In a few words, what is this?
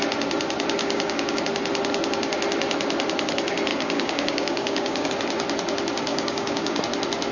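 spark plug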